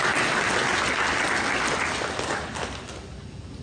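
Audience applauding, fading away about three seconds in.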